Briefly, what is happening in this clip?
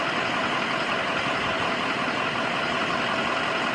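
Steady, unchanging hum of an engine running at idle.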